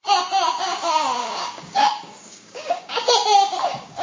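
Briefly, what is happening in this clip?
Babies laughing in repeated strings of belly laughs.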